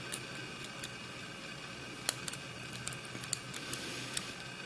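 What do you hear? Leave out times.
Lock pick and tension wrench working the pins of an American Lock barrel padlock during single-pin picking: faint small metallic clicks and scrapes at irregular intervals.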